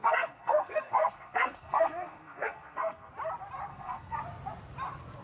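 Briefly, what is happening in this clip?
Hunting dogs barking and yelping rapidly and without pause, several voices overlapping, as the pack works a wild boar hunt.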